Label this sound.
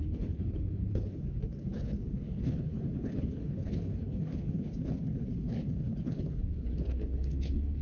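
car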